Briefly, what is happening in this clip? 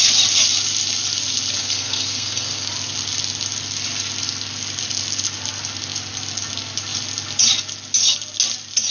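Dried red chillies and whole cumin seeds sizzling in hot oil in a kadai as a tempering (phoron).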